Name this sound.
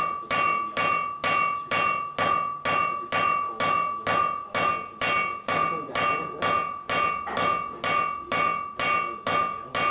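hammer on anvil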